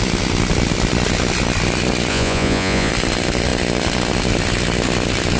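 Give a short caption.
Tesla coil running continuously, its spark discharge making a steady, unbroken noise as streamers break out through a mason jar set over the breakout point and fan off an aluminium can on top.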